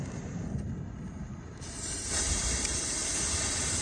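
A low rumble, then a steady hiss that starts suddenly about two seconds in: the lit fuse of a Master Ballistic firework rocket burning and spitting sparks.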